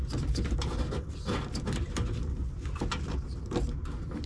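Scattered small clicks and rustling of wiring-harness plugs being worked apart under a pickup truck's dashboard, over a low steady hum.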